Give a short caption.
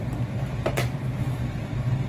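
Frozen marinated kalbi beef sizzling as it goes into a hot pot on a gas stove, over a steady low hum.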